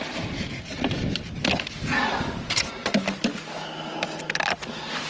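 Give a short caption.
Corrugated plastic drainage tile being worked by hand onto a plastic tee fitting: irregular plastic clicks, crackles and scrapes, with soil rustling.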